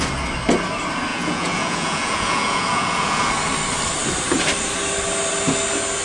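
Steady mechanical hum from the running tool truck, with a few short knocks as someone steps up into it; a steady humming tone joins about four and a half seconds in.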